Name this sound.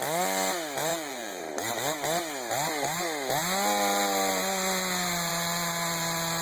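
chainsaw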